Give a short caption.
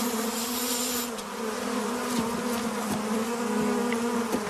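Large honeybee swarm buzzing as a steady low hum with one clear overtone.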